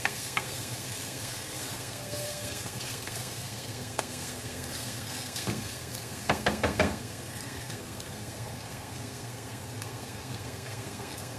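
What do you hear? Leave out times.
Minced pork sizzling steadily as it fries in a nonstick pan.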